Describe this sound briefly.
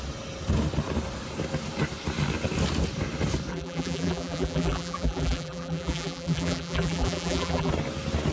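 Vacuum running with a steady whine, its hose nozzle sucking up yellow jackets, comb debris and pebbles from an underground nest cavity, with many small clicks and rattles of material going up the hose.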